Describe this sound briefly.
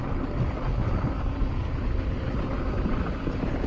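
Yeti SB165 mountain bike descending a rocky dirt trail: steady tyre rumble over gravel.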